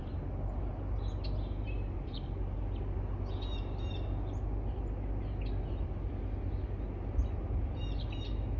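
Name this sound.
diesel locomotive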